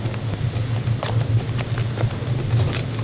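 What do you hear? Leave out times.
Cardboard takeout box being folded and tucked shut, a string of short crisp clicks and creases over a steady low hum.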